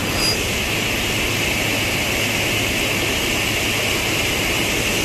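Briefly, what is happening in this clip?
Sliding table saw running with dust extraction, sawing oak, a steady whine and hiss.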